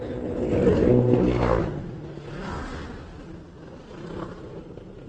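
Engine and road noise from riding a scooter through motorcycle and car traffic. An engine swells louder for about a second and a half, about a second in, then fades back to a lower running sound.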